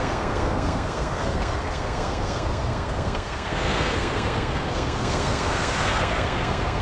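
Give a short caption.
Strong wind buffeting the microphone in a steady low rumble over the wash of choppy water.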